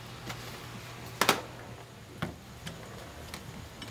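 A few sharp, irregular metal clicks and taps of a hand tool working on an aluminium Subaru FB20 engine block, the loudest a double click about one and a half seconds in, over a steady low hum.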